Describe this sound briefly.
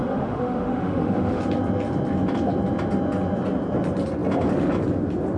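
Train running along the track, heard from inside the driver's cab: a steady rumble of wheels on rail with scattered clicks as it rolls over rail joints and points.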